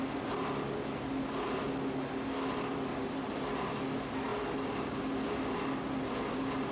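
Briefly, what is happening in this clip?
Plastic film crushing and washing line running: steady, loud machine noise with a constant low motor hum.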